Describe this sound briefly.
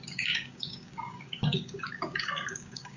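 Tofu deep-frying in hot oil in a pan, a scatter of small pops and crackles.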